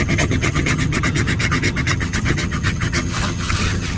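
A coin scratching the coating off a paper lottery scratch-off ticket in quick, even strokes, about ten a second.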